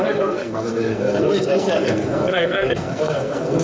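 Indistinct talk from several people at once in a room, none of it clear speech.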